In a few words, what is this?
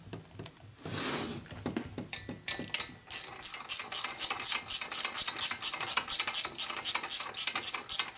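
ratchet wrench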